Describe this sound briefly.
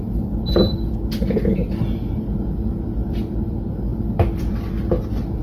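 A few light, scattered taps and clicks of a serving spoon against a plastic mixing bowl as cake batter is scooped out and spooned into paper liners in a metal muffin tin.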